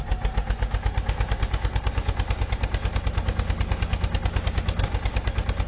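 Tractor engine running at a steady idle with a fast, even put-put of about eight beats a second.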